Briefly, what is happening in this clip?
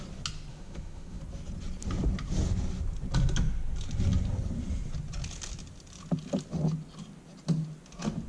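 Hands-on work noise: scattered sharp clicks and knocks with rustling and low rumbling, as the red locking levers on the wiring connectors are popped up and the plugs pulled off the back of a pickup's engine computer (PCM).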